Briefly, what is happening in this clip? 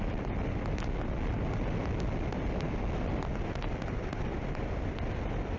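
BMW R1250R's boxer-twin engine running at road speed under steady wind rush on a helmet-mounted microphone, with scattered sharp cracks and pops.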